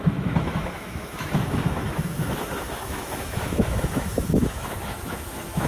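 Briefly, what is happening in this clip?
JR Central 373 series electric express train pulling into the station: low rumble with wheels clicking over rail joints, growing louder as it draws alongside.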